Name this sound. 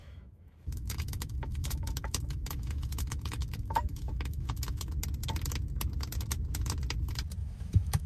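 wood fire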